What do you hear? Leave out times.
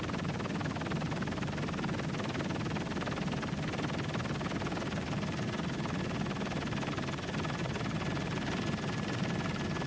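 Rally car engine revving hard.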